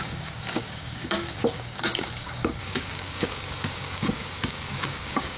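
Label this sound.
knocking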